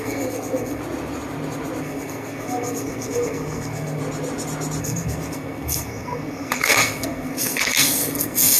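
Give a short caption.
Wax crayons clicking as they are put down and picked up.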